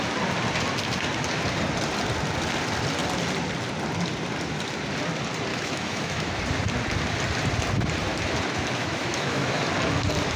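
Steady rushing noise of a nor'wester storm, wind and rain, with scattered light ticks.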